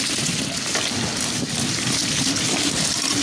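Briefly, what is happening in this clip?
A mountain bike, a 2000 Klein Attitude Race, ridden along dirt singletrack and heard from a chest-mounted camera: a steady rush of tyre and wind noise with frequent clattering knocks and rattles as the bike goes over rocks and roots.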